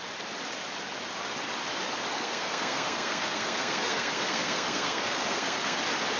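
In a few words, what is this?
river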